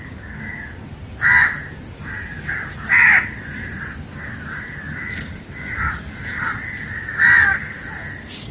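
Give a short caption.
Short bird calls repeated at irregular intervals.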